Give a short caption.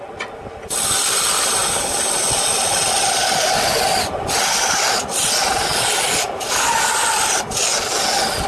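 A turning tool cutting a large wood blank spinning on a lathe: a rough, noisy scraping as shavings come off.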